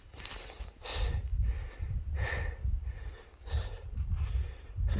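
A person breathing hard, a run of soft breaths in and out, winded after the climb to the pass. A low wind rumble on the microphone runs underneath.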